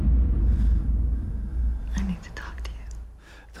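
Film-clip soundtrack played over the room's speakers: a loud, deep rumble that weakens after about two seconds, with quiet whispering over it. The clip sound cuts off just before the end, as a man starts speaking.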